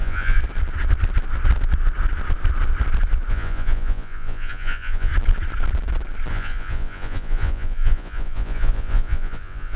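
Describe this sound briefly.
Wind buffeting the microphone of a mountain bike descending a rough dirt trail, with a steady run of small rattles and knocks from the bike over the bumps.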